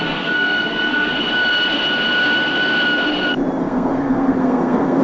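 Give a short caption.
Allison J33 turbojet of a Lockheed T2V-1 SeaStar running on the ground, a steady high whine over a low hum, the whine creeping slightly up in pitch.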